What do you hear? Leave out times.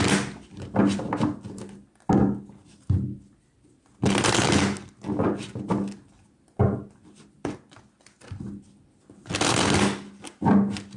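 A tarot deck being shuffled by hand.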